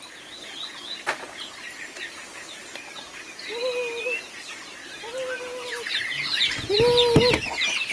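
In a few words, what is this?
chickens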